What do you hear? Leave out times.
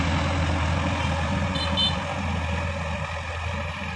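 Sonalika DI-50 RX tractor's diesel engine running steadily under load while its rotary tiller churns through dry soil.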